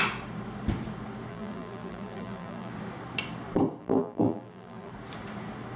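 Ceramic loaf pan full of batter knocked down on the counter three times in quick succession, settling the batter in the pan. Before that, a lighter clink and a knock as the metal mixing bowl is set aside.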